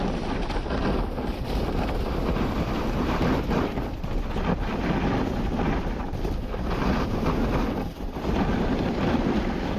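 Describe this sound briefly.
Wind rushing over the low, leg-mounted action-camera microphone while a snowboard slides and scrapes across packed, groomed snow. The noise stays loud, rising and falling with brief dips as the board turns.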